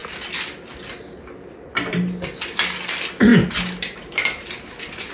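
Scattered clicks and knocks, with two short low squeaks, about two and three and a half seconds in, the second one falling in pitch.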